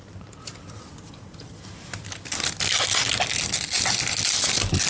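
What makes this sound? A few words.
card pack wrapper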